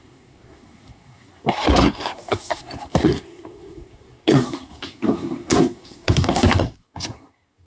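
Handling knocks and thunks as the recording camera is picked up and repositioned: a string of separate bumps starting about one and a half seconds in, with a faint steady hum underneath.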